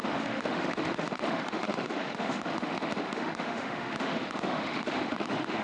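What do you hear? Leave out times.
Aerial fireworks display: shells bursting, with a dense run of rapid crackling pops.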